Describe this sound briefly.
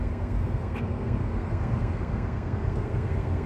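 Inside a moving car: a steady low rumble of road and engine noise while driving.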